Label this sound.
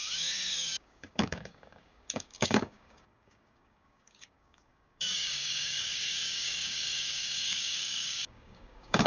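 drill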